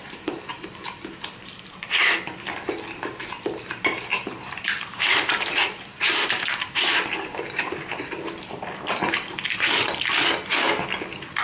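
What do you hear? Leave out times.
Close-up eating sounds of seafood paella being chewed.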